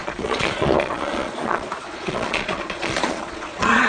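Soft, irregular footsteps and scuffs on the rocky floor of a mine tunnel, a handful of short ticks spread out over a faint background hush.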